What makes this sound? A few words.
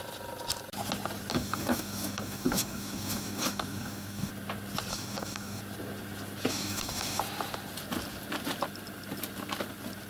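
clicks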